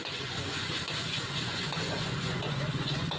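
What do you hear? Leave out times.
Metal spatula scraping and clinking against a large wok as shredded cabbage and onion are stir-fried, with frying sizzle underneath.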